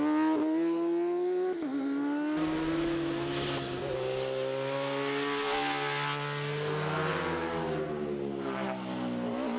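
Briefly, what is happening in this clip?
Racing motorcycles at full throttle, one after another, revving up through the gears, shifting down, and rising and falling in pitch as they approach and pass. Loud throughout.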